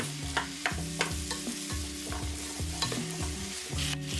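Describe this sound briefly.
Diced beef, carrot and potato chunks frying in a pot while they are stirred with a wooden utensil.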